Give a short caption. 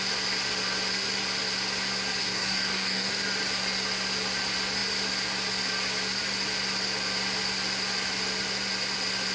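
Countertop blender motor running on a liquid vegetable soup, pureeing in onions and garlic.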